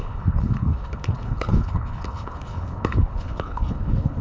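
Pickleball paddles striking a hollow plastic ball during rallies: sharp, irregular pops about half a second to a second apart.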